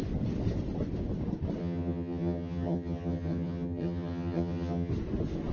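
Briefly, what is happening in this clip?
Steady loud rumble and clatter of passenger-coach wheels on the rails as two trains pass each other on adjacent tracks, heard at close range from a coach doorway.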